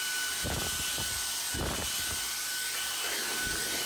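Shark WandVac (WV205) cordless handheld vacuum running: a steady high motor whine over rushing air, with two brief thumps in the first two seconds.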